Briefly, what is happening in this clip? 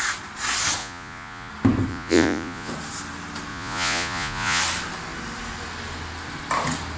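A long cardboard shipping box being opened at one end and its contents shaken out: cardboard rustling and scraping, with a few sharp knocks as the box and a tube hit the metal tabletop.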